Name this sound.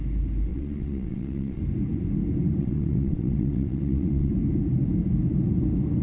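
airplane cabin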